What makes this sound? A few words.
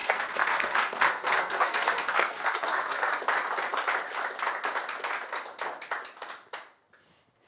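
applause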